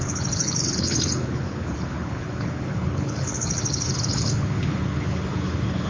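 A small bird singing two short, rapid trilled phrases about three seconds apart, over a steady low outdoor rumble.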